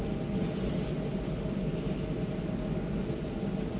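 Paper towel soaked in nail polish remover rubbing across painted fingernails, a soft scratchy scrubbing as the polish is wiped off, over a steady low room hum.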